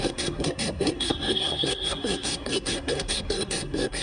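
A block of ice scraped over the blade of a wooden hand ice-shaving plane to make shaved ice for a gola: a fast, rhythmic rasping of about five strokes a second that stops near the end.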